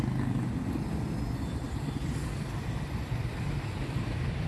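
Busy street traffic: motorcycle-sidecar tricycles and cars running past, a steady low din of engines.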